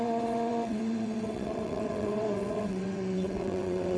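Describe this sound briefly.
Kawasaki ZX-25R's 250 cc inline-four through an Orion aftermarket exhaust, on the move, its note rising and falling through the revs.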